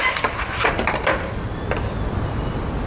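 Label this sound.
table knocking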